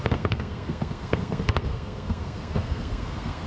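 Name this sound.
fireworks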